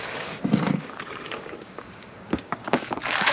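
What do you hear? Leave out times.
Irregular knocks, scrapes and rustling of fishing gear being handled in a small boat.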